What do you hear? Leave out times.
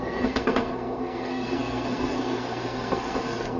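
Admiral side-by-side refrigerator running with a steady low hum from its compressor and evaporator fan.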